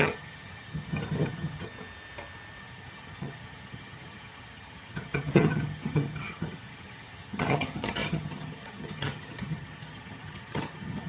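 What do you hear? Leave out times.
Plastic K'nex rods and connectors clicking and rattling as they are handled and snapped together, in scattered bursts.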